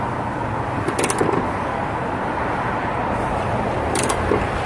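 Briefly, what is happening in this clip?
Hand ratchet clicking in three short runs of quick ticks as a socket tightens a spoiler mounting bolt.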